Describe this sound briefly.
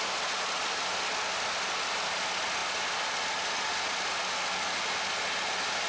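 Kubota ARN460 combine harvester running while reaping rice: a steady diesel engine hum under the dense clatter and whir of the cutting and threshing machinery.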